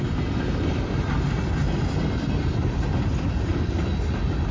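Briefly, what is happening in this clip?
Empty steel-wheeled coal gondolas of a freight train rolling past, with a steady rumble of wheels on the rails.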